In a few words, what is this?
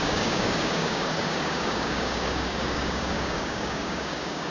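ocean surf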